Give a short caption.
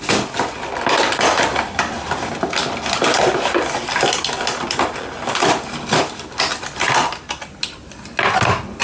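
Plastic blister packaging of a Bakugan toy being opened and handled by hand: irregular crinkles and clicks, with several sharper snaps of the plastic.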